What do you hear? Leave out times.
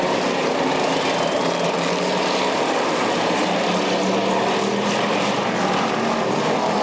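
Several street stock race cars running at racing speed, their engines a loud, steady pack sound with several engine notes rising and falling as the cars go through the turn.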